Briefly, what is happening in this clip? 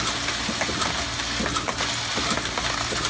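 Camdex automatic ammunition loading machines running: a steady motor hum under constant rapid metallic clinking of brass cases and cartridges.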